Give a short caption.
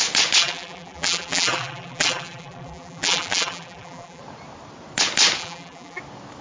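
Small ground firework burning on and on, giving off sharp crackling pops in irregular clusters of several at a time.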